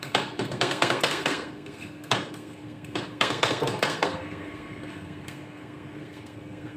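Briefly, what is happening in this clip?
Metal spatulas rapidly chopping and scraping ice cream mixture on the chilled steel plate of a rolled ice cream machine, in several bursts of fast tapping with quieter scraping between, over the machine's steady hum.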